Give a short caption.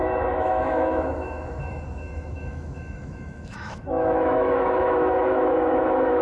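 Freight diesel locomotive's air horn sounding a multi-note chord in two long blasts.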